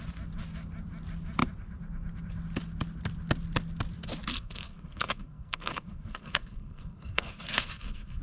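Digging tool chopping and scraping into rocky soil: a run of sharp clicks and short scrapes, with a faint low steady hum in the first half.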